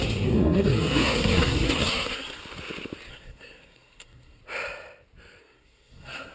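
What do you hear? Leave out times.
Telemark skis scraping and carving across packed snow through a series of linked turns, mixed with wind rushing over the body-worn camera's microphone.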